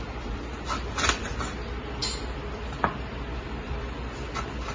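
Chef's knife slicing green chili peppers lengthwise on a wooden cutting board: a few scattered soft knocks and clicks as the blade cuts through and meets the board.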